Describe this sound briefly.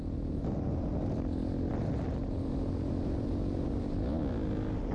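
Suzuki DR-Z400 supermoto's single-cylinder four-stroke engine ridden hard, loud and close.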